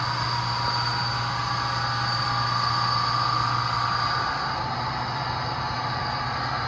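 ESU LokSound decoder in an HO-scale Rapido Budd RDC playing diesel engine running sound through the model's small speaker, steady, dropping slightly in level about four and a half seconds in.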